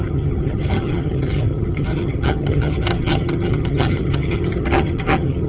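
Ballpoint pen writing a word on paper and underlining it twice: a run of faint scratching strokes.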